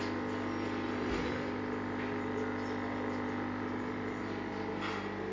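Aquarium pump humming steadily, with a wash of moving water in the tank.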